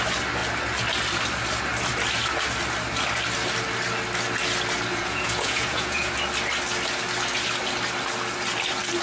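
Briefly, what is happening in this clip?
Tap water running and splashing into a stainless steel sink, with irregular wet rubbing and splashing of hands washing raw chicken pieces.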